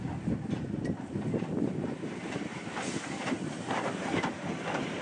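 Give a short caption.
Small Andrew Barclay 0-4-0 saddle-tank steam locomotive running slowly past, its wheels and motion clanking and clicking.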